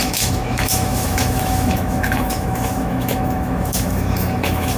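A few light, sharp clicks of small plastic pieces being handled: resin diamond-painting drills and their storage containers, over a faint steady hum.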